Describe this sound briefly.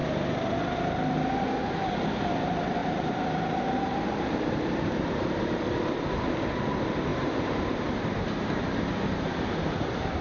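Go-kart running at racing speed.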